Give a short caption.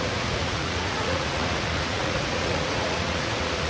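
Steady hiss of background noise with a faint, steady hum tone underneath.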